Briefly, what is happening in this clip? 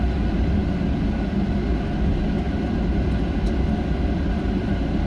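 Boeing 737-900 cabin noise from its CFM56 jet engines, heard from inside the cabin while the airliner rolls on the runway before takeoff. It is a steady deep rumble with faint steady hum tones above it, and it neither rises nor falls.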